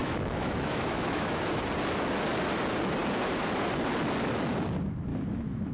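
Wind rushing over the camcorder microphone from a moving car, over a steady low road rumble; the rush drops off suddenly about four and a half seconds in, leaving the rumble.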